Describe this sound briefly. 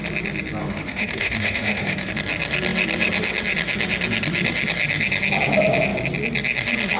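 Chak-purs rasping: a metal rod rubbed along the ridged shafts of the metal sand funnels, making them vibrate so that coloured sand trickles out onto a sand mandala. A few short separate strokes come first.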